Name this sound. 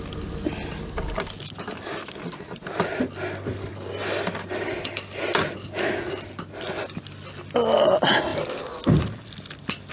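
handling noise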